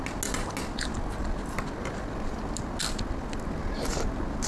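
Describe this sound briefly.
Metal spoons clinking and scraping on ceramic plates in sharp, irregular clinks, with chewing of rice and red kidney bean curry.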